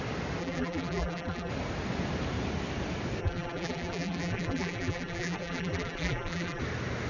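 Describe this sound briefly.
Steady rushing of the fast current in the Caney Fork tailwater below a hydroelectric dam.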